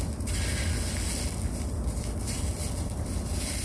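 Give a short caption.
Sausages sizzling steadily on a slotted metal broiler pan over hot wood coals.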